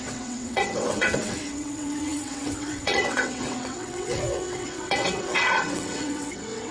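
A wooden spatula stirs sliced bitter gourd, onions and green chillies frying in oil in a metal pot. It scrapes along the pot and knocks sharply against its side several times.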